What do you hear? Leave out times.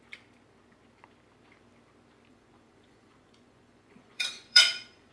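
Fork clinking against a ceramic pasta bowl while eating from it.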